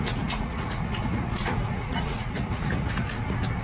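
Eating at a table: irregular sharp clicks of chopsticks against bowls and plates and of chewing, a few a second, over a steady low hum.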